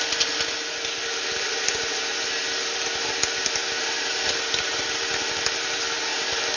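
Batter-coated fish fillets deep-frying in hot oil in a pan: a steady sizzle with scattered crackling pops, and a few sharper pops near the end. A faint steady hum sits beneath it.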